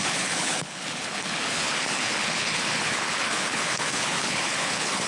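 Steady spring rain hissing on pavement and wet ground, with scattered drops ticking. A single sharp click comes a little under a second in, after which the rain sound drops and swells back.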